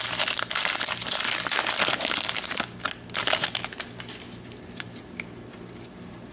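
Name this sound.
card pack wrapper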